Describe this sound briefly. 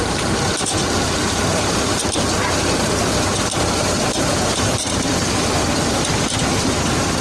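Orange washing and grading machine running: a steady motor hum under the hiss of water spray, with irregular light knocks as the oranges roll and bump against the rollers and each other.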